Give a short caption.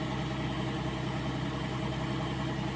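Kubota DC-70 combine harvester running steadily while its unloading auger discharges rice grain into a truck bed: a constant engine drone with the whir of the auger over it.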